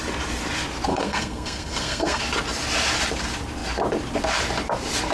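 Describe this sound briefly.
Cardstock being folded along its score lines and handled on a scoring board: scattered paper rustles and light knocks.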